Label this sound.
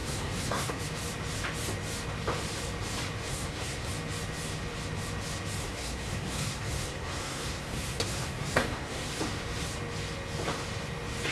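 whiteboard eraser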